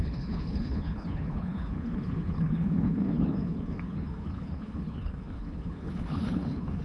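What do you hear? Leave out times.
Peppercorn A1 Pacific steam locomotive and its train running past in the distance, a low rumble slowly fading as it draws away, with birds chirping throughout.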